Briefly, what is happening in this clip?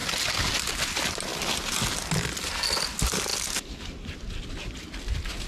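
Footsteps crunching and crackling through dry fallen leaves.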